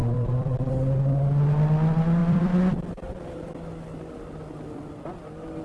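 Yamaha MT-09's three-cylinder engine accelerating, its pitch rising steadily for about three seconds. Then it drops suddenly to a quieter, lower note that slowly falls.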